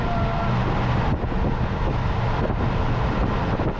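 Motorhome on the move: steady engine hum and road noise with wind buffeting the microphone, and a few short knocks or rattles, the sharpest about a second in.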